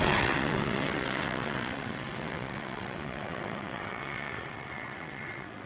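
MiG-31's twin D-30F6 turbofans as the jet lands, a rushing jet noise loudest at the start that fades steadily as the aircraft rolls away down the runway. A faint high whine comes in for a second or two near the end.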